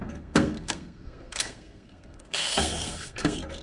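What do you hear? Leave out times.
Sharp clicks and knocks from a metal gate being unlatched and swung open.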